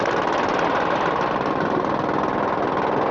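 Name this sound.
boat engine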